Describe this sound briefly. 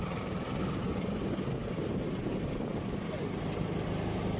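Engine of a CNG auto-rickshaw running steadily as it drives along a road.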